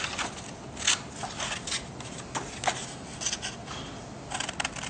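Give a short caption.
Small scissors snipping through a printed paper sheet, a run of short, irregular snips with paper rustling as the sheet is handled.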